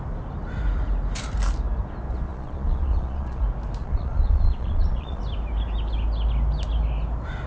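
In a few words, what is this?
crow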